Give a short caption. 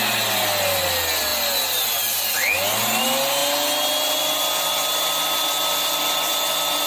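TOTAL TTKP15001 wood thickness planer's motor and belt drive test-run with no wood, just after a new drive belt was fitted. It is switched on and off several times, each start a rising whine that dies away as it coasts.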